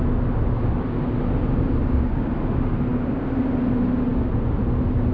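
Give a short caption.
Street traffic noise with a city bus running close by.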